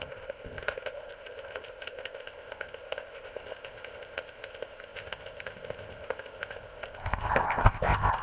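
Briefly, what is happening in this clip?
Underwater sound from a submerged GoPro in a strong current: a steady wash of water with a faint hum and scattered sharp clicks and crackles.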